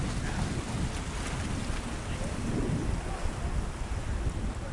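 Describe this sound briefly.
Wind buffeting the microphone, a steady low rumble, over ocean surf washing and breaking against the rocks.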